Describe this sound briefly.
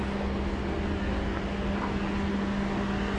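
A moving car's engine and road noise.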